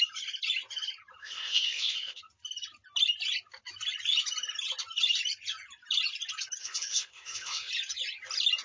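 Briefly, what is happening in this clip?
A flock of budgerigars chattering nonstop, a dense mix of high warbles, chirps and squawks.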